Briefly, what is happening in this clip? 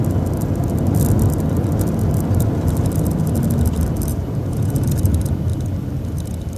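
Nissan Magnite's 1.0-litre turbo three-cylinder and CVT heard from inside the cabin while driving, a steady low rumble of engine and tyres on the road.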